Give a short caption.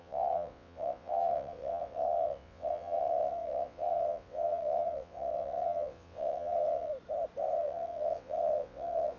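Spotted dove (cu gáy) giving its excited 'gù' cooing.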